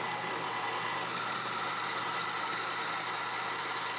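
Drill press running steadily while its bit cuts a quarter-inch clearance hole through a cast-aluminum part. The cutting noise grows a little brighter from about a second in as the bit feeds into the metal.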